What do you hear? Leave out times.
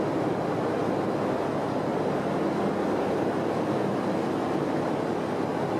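Loud, steady machinery din of a container ship's engine room at work, beside the large two-stroke main diesel engine, with a low hum running under the noise.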